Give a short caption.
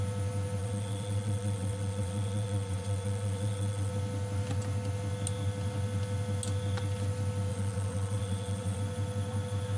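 Steady low hum throughout, with a few faint clicks.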